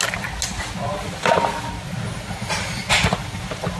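A few small clicks and knocks from a glass sauce bottle being handled and tipped to pour over a pulled pork slider. The sharpest knock comes about one and a half seconds in, and a faint cluster of small sounds follows near the three-second mark.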